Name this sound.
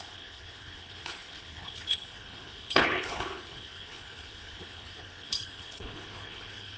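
hand tools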